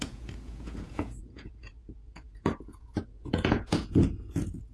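The glass backplate of a Samsung Galaxy S24 FE coming away from its frame under plastic pry picks, as the heat-softened adhesive lets go: a run of irregular sharp clicks and ticks. They are sparse at first and come thicker and louder from about three and a half to four and a half seconds in.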